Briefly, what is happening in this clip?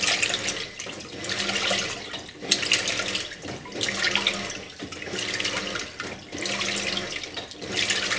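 2001 Simpson Esprit 550 top-load washer agitating a load in water.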